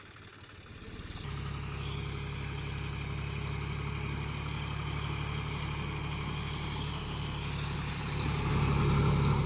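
A John Deere tractor's diesel engine running with a steady low rumble. The rumble comes in about a second in and grows louder near the end.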